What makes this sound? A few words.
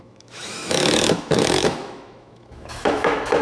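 power driver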